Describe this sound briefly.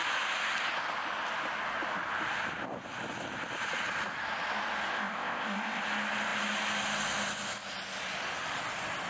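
Steady noise of city street traffic.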